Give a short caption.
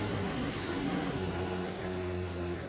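Steady road-traffic noise with vehicle engines running.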